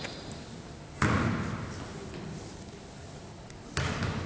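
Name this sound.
basketball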